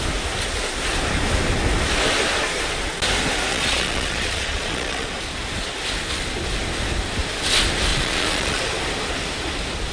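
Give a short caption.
Hurricane Delta's winds and rain blowing hard, with gusts buffeting the microphone.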